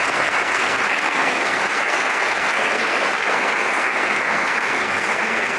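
Audience applauding: dense, even clapping.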